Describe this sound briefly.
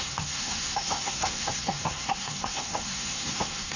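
Chopped mushrooms and butter sizzling in a frying pan, with a wooden spoon stirring and scraping, tapping the pan over and over.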